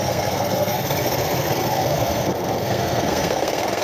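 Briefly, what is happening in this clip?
Kawasaki KLR650's single-cylinder four-stroke engine running while riding, its pitch rising and falling several times with throttle and gear changes, over steady wind and road noise.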